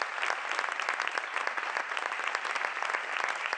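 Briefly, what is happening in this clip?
Audience applause.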